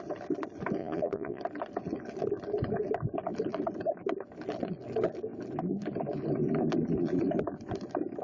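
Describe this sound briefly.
Underwater ambience over a coral reef, recorded underwater: a dense, irregular crackle of sharp clicks over a steady low hum.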